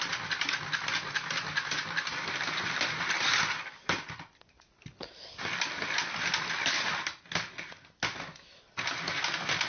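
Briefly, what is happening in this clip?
Carrera Go slot car's small electric motor whirring as it laps the plastic track and loop, with a fast rattle from the car running over the track.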